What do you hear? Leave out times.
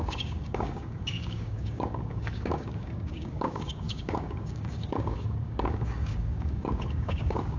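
Tennis ball struck back and forth with racquets in a fast volley rally, about a dozen sharp pocks, often in quick pairs, over a low steady rumble.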